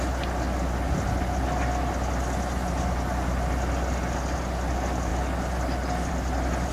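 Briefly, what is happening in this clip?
A large crawler crane's engine idling steadily.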